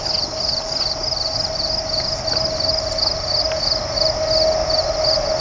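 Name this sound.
insects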